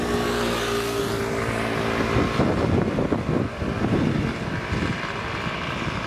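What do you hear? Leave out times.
Road traffic passing close.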